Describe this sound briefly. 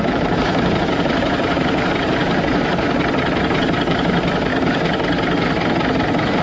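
Shay geared steam locomotive running along the track, heard up close beside its cylinders and gear drive: a loud, steady mechanical clatter and rumble that holds at the same level throughout.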